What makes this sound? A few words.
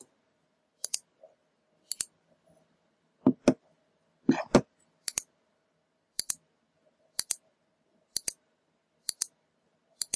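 ticking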